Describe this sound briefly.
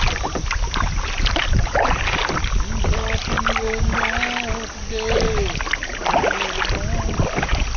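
Double-bladed kayak paddles dipping into the river and splashing, with water dripping off the blades in irregular strokes.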